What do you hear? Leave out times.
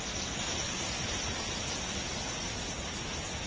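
Water spilling over the edge of a concrete low-water crossing.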